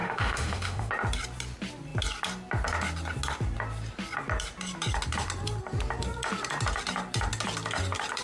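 Table knife stirring brown sugar into melted butter in a ceramic bowl: rapid, continuous clicks and scrapes of the metal blade against the bowl.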